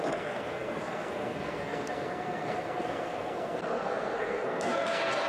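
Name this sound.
crowd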